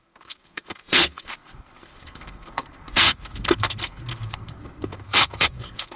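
Pneumatic rivet gun firing in short bursts a couple of seconds apart, two in quick succession near the end, setting 3/32-inch flush rivets in aluminum fuselage skin. Light clicks and taps of handling between the bursts.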